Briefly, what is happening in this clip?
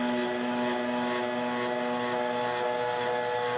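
A CNC milling cut in 6061 aluminum: a 1/2-inch two-flute carbide end mill at 8000 rpm on an MR-1 gantry mill, under flood coolant, on a high-speed machining toolpath. The cut gives a steady, high-pitched hum with overtones over a hiss.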